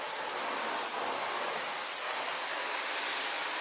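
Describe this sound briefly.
Electrolux Ultra Silencer Green ZUSG3000 1250 W canister vacuum cleaner running, a steady rush of suction air through its floor nozzle as it is pushed over a shaggy rug and onto a wooden floor.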